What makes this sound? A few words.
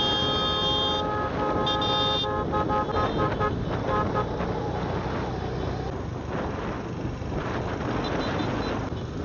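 vehicle horn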